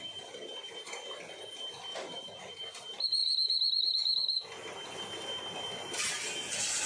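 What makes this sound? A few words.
whistle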